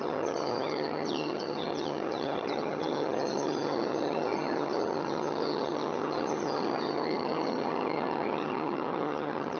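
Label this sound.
birds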